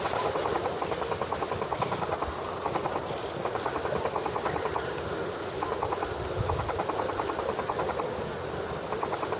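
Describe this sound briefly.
Domestic cat purring close to the microphone.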